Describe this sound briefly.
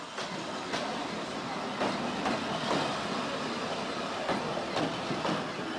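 Passenger train with a diesel locomotive rolling past at close range, its wheels clacking over the rail joints in quick groups of two or three over a steady rumble.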